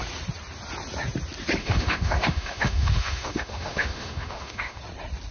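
Dry tall grass rustling and crackling in quick, irregular clicks as beagle puppies push through it on a scent trail, with the footsteps of someone walking after them.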